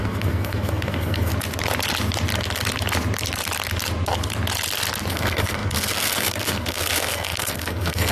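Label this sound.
plastic bag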